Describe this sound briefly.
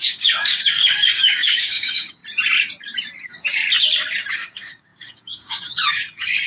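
A mixed aviary of cockatiels, ring-necked parakeets and other cage birds chirping and squawking over one another, with quick trills and sweeping calls.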